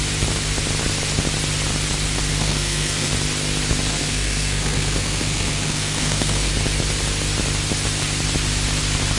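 Steady electrical hum with an even hiss and nothing else: the noise floor of an old VHS recording off a TV broadcast.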